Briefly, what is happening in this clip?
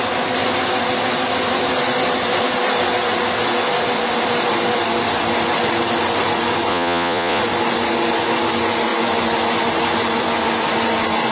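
Dahlstrom coil slitting line running, slitting sheet metal into narrow strips: a loud, steady machine noise with a few steady hum tones underneath.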